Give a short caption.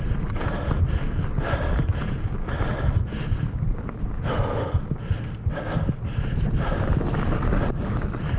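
Mountain bike rolling fast over a dirt trail, heard from a camera mounted on the bike or rider.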